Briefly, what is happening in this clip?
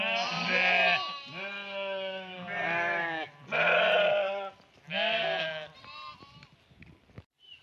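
Flock of sheep bleating, several animals calling over one another in a string of loud, wavering bleats.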